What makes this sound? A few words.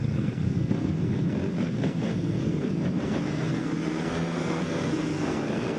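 motorcycle engines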